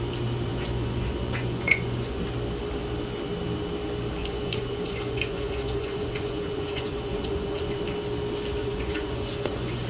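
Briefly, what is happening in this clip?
Cats pawing at the water in small ceramic bowls: a few faint clicks and light water sounds over a steady low room hum.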